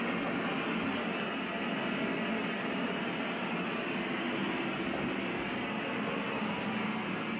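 Baby sound machine playing steady white noise, a hiss that grows fainter near the end.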